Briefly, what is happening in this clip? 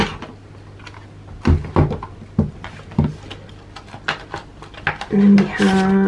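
Polymer banknotes and the clear plastic pouches of a ring binder being handled: soft crinkling with scattered sharp clicks.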